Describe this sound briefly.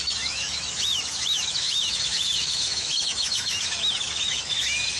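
A huge flock of black birds roosting in a tree, calling all at once: a dense, unbroken chorus of overlapping whistles and chatter.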